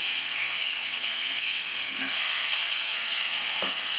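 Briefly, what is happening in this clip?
Eggplant pieces frying in hot oil in an iron kadai.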